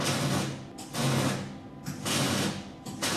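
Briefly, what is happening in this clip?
MIG welding.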